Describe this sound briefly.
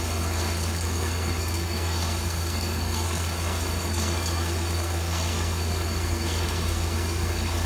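Mazak SQT 200MSY CNC lathe cutting a spinning part under flood coolant: a steady hiss of coolant spraying and splashing over the workpiece over a constant low machine hum.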